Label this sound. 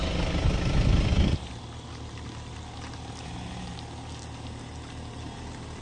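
car engine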